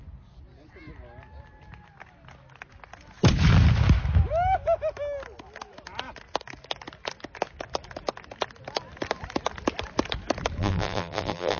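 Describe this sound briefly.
Two small black-powder reenactment cannons firing a salute.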